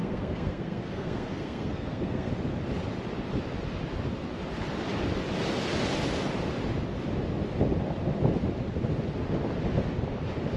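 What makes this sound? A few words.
wind and surf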